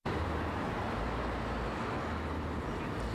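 About half a second of dead silence, then steady outdoor traffic noise with a deep low rumble.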